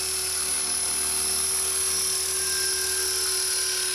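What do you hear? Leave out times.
Radio-controlled model helicopter in flight, its motor and rotor giving a steady, high-pitched whine over a lower hum.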